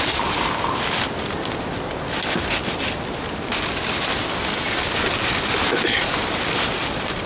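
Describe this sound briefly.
Scattered sharp wooden knocks and dry rustles as dead poles are handled and set against a log shelter frame, with footsteps on dry leaf litter.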